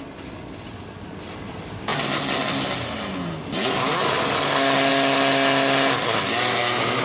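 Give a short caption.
Drag-racing Volkswagen Gol engines.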